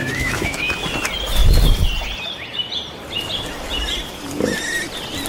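Wild boar grunting, with a louder grunt about one and a half seconds in, while small birds chirp throughout.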